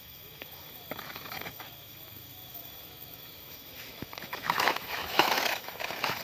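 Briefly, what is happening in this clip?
Leaves and undergrowth rustling and crackling as they are handled and pushed through.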